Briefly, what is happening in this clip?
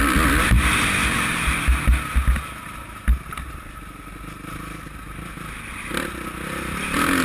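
Suzuki RM-Z450 single-cylinder four-stroke motocross engine under riding load. The revs build and fall away several times as the throttle is opened and shut.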